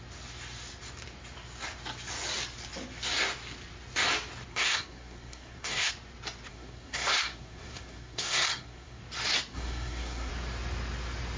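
A freshly sharpened kiridashi knife, made from an old saw blade, slicing through a catalog page: a series of short papery hissing cuts about a second apart, testing the edge. Near the end this gives way to a steady low hum.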